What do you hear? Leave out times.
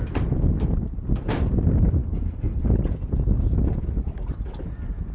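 Wind buffeting the microphone.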